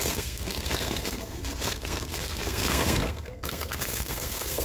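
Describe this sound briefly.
Irregular rustling and crinkling with many light clicks and knocks, as things are handled close to the phone's microphone.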